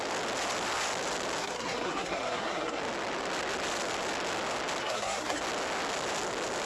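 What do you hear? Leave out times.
Loud, steady wind rush over a phone's microphone on a moving motorcycle, with the motorcycle's engine running underneath.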